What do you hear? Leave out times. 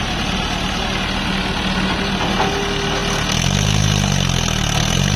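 Diesel engines of a Cat 320D excavator and a Mahindra tractor running together, the engine note shifting up and down several times as the machines work.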